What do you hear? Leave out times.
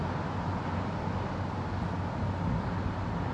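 Steady hum of road traffic below, a constant wash of passing cars with no single vehicle or event standing out.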